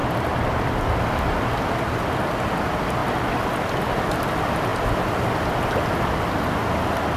Cedar Creek Park, Parkway Boulevard, Allentown, PA, USA - Bridge over the river Muhlenberg
This is one of the most peaceful spots on campus - a tree covered bridge over the flowing waters coming from the waterfall. From here you can see the entire lake at just below eye level, and the microphone is placed in such a way as to capture both the roar of the waterfall and the gentle trickle of the river.
4 December 2014, 15:45